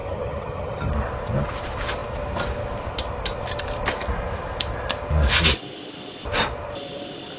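Brake pads and their metal hardware being handled and worked with a small tool, with light clicks and scraping throughout. Two short bursts of hiss come about five and a half and six and a half seconds in.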